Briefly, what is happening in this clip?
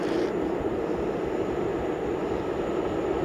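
Freight train drawing near: a Škoda class 181 electric locomotive hauling covered wagons, a steady rumble of the locomotive and its wheels on the rails.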